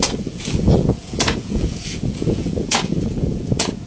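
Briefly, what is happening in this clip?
Heavy cleaver chopping into the husk of a young green coconut on a wooden board.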